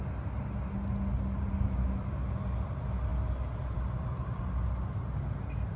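Tesla Model Y electric SUV rolling slowly up close at walking pace and pulling in, its tyres and quiet drivetrain over a steady low rumble.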